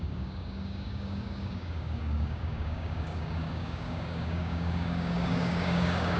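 Low, steady engine hum that grows louder throughout, with a rushing noise building near the end.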